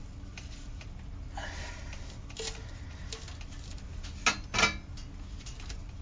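Socket and wrench clinking on a flywheel bolt while it is being tightened, with a few faint ticks and two sharp metallic clicks a little past the middle, over a steady low hum.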